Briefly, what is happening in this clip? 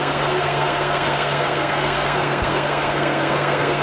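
A small machine running steadily, an even mechanical whir over a constant low hum.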